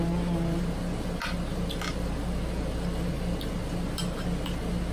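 A closed-mouth "mmm" hum of enjoyment falling in pitch, then a few sharp clicks of mussel shells knocking against the serving plate and the glass sauce cup, the loudest about a second in.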